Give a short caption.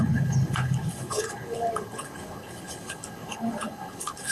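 Steel dissection instruments clicking and ticking against each other and the plastic kit tray as they are handled and slotted back in: scattered sharp clicks.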